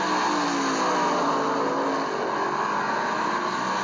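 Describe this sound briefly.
Racing car engines accelerating hard.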